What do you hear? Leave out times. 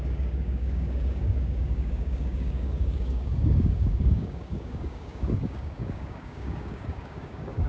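Twin Suzuki 150 outboard motors running at trolling speed, with a steady low rumble, water rushing past the hull and wind buffeting the microphone.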